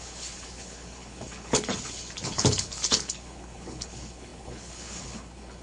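Handling noise from a graphics card being set down on a crinkly anti-static bag over a wooden table: a sharp knock about two seconds in, then a quick cluster of knocks and rustling just after, with faint rustles of the bag around them.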